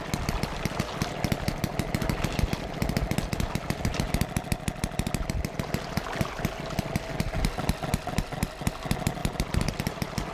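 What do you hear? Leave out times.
Small single-cylinder hit-and-miss model engine (7.5 cc Banggood kit) running under load, directly driving a 70 mm boat propeller in a tub of water. It gives a rapid, steady run of ticks and pops from its firing and valve gear.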